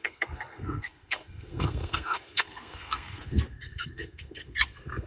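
Male black francolin giving a run of short, sharp clucking clicks at irregular intervals, with low rustling between them.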